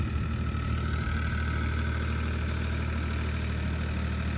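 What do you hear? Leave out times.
Farmtrac 60 tractor's diesel engine running steadily.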